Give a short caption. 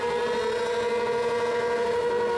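Sport motorcycle engine held at a steady high rev while the rear tyre spins in a smoky burnout.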